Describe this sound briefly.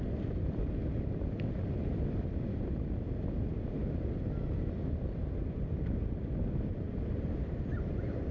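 Wind buffeting the microphone of a bike-mounted camera on a fast downhill ride: a steady, loud, low rumble.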